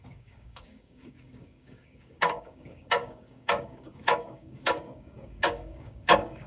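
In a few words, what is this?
metal tools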